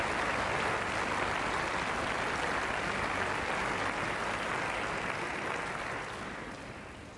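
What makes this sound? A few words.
audience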